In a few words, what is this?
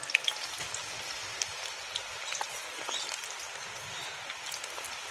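frying oil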